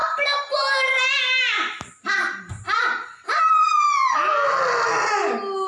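A young girl's high-pitched voice making long, sliding vocal calls without clear words, voicing the stuffed-toy puppets; the last call, about four seconds in, is the longest and falls in pitch.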